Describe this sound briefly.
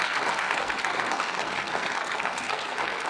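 Audience applauding.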